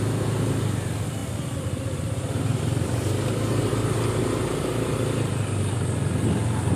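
Motorcycle engine running steadily at low speed while riding along a paved road, with a low hum and road and wind noise.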